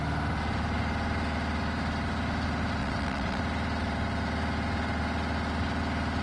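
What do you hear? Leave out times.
White 9564 truck's Detroit Diesel engine running steadily at low speed while the truck manoeuvres slowly.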